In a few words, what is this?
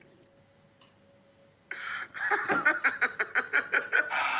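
laughter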